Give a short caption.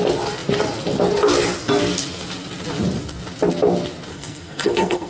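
A wooden spatula scrapes and stirs chopped onion, chana dal and green chillies frying in ghee in a nonstick kadai, with a light sizzle.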